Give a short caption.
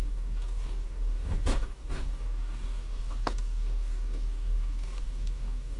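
Off-road 4x4 driving slowly along a dirt trail, a steady low rumble of engine and drivetrain picked up at the hood.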